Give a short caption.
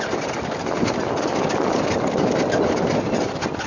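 Motorcycle coasting downhill over a rough stone lane: a noisy rush of tyre and wind noise with rattling knocks from the bumpy surface.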